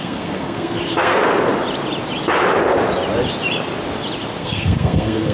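Two gunshots about a second and a half apart, each a sharp crack followed by a trailing echo.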